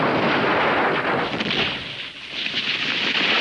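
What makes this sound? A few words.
volcanic eruption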